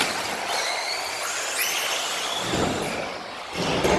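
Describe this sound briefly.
Radio-controlled electric off-road cars running on a carpet track: motor whines rising and falling as they accelerate and brake, with repeated sharp knocks as they land and hit the track.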